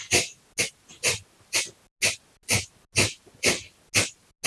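Kapalbhati breathing: faint, quick, forceful exhalations through one nostril, about two a second, each a short sharp puff of air with the belly pumping in, and no sound between them.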